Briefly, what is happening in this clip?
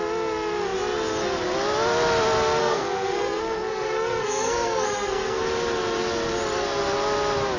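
Mini quadcopter's brushless motors and propellers whining.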